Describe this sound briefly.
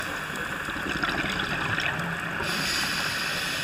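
Scuba diver's breathing heard through an underwater camera housing.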